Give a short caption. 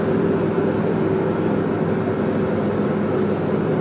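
Diesel passenger train running, heard from inside the carriage: a steady rumble with an engine drone.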